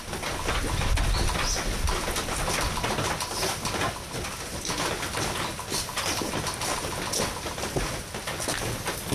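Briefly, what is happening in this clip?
Steady rain pattering, with scattered drips ticking close by, while a dove coos in the background.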